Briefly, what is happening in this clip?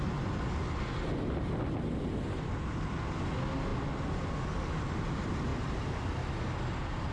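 Steady wind rush on the microphone mixed with motorbike and road traffic noise, heard while riding on a motorbike through city traffic.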